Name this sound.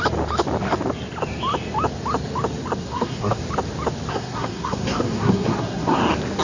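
rat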